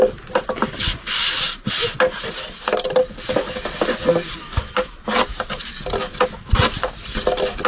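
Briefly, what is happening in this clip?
Thin wooden rolling pin knocking and rolling on a round wooden board as flatbread dough is rolled out.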